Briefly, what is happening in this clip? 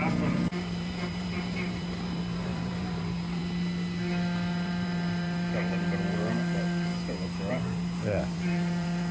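CNC milling machine cutting an aluminium block.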